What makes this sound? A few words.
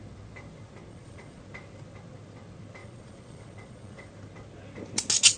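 ticking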